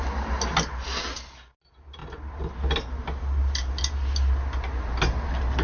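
Metal hand tools clinking and scraping as a pipe wrench and a spanner are fitted onto a steering rack held in a vise: scattered short clicks and knocks over a steady low hum, with a brief silence about one and a half seconds in.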